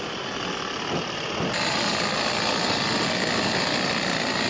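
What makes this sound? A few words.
robotic hummingbird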